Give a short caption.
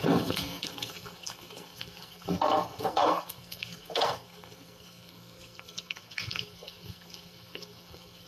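Battered chicken pieces frying in oil in a wok, sizzling with a constant crackle of small pops.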